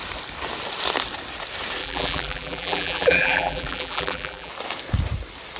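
Footsteps through grass and dry leaf litter, with rustling as the walker moves. A brief sharp sound just past the middle is the loudest moment.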